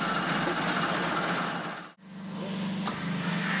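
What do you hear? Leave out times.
Demurger metal-cutting band saw running: a steady machine hum with a scatter of light ticks.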